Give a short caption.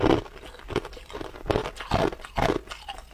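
Hard ice being bitten and crunched between the teeth, picked up by a clip-on microphone close to the mouth: a quick, irregular run of sharp cracks and crunches that keeps going throughout.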